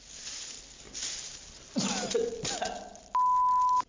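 A person coughing and spluttering in a few loud, short fits, followed by a single steady high beep lasting under a second.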